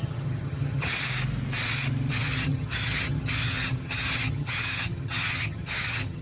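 Aerosol can of rubber paint spraying in short bursts, about eleven quick sprays a little over half a second apart, starting about a second in.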